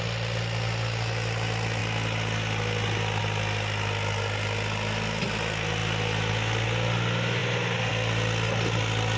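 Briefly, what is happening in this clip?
Eicher 333 three-cylinder diesel tractor engine running steadily under heavy load, hauling a fully loaded trailer up a dirt slope.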